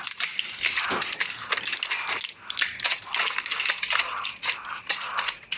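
Dense, irregular crackling and rustling of someone moving low through tall garden grass and plants, with scrapes and knocks from handling the phone.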